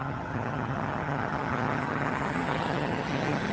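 Steady low hum of a nearby motor vehicle, growing a little louder in the second half.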